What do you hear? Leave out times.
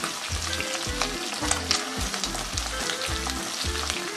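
Chicken skin frying in its own rendered fat in a wok: a steady sizzle with scattered sharp pops as fat and water cook out of the skin.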